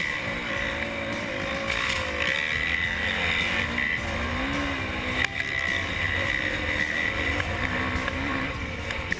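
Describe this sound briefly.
Yamaha YZ250F four-stroke single-cylinder dirt bike being ridden on a trail, picked up by a helmet camera.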